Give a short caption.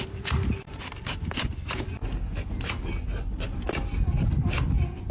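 A long-handled flat hoof-trimming blade paring a donkey's hoof horn against a wooden block, giving irregular sharp cracks and scraping clicks as curls of horn are shaved off, two of them much louder than the rest.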